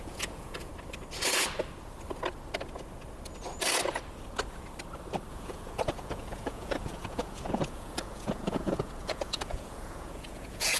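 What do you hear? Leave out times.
Cordless drill with a socket bit run in four short bursts, driving down the bolts of a car's engine air filter box lid, with light clicks and clatter of handling between the bursts.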